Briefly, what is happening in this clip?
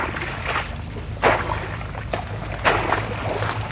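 Leafy stalks of yellow velvetleaf (genjer) rustling and snapping sharply as they are picked by hand, many short snaps at uneven intervals.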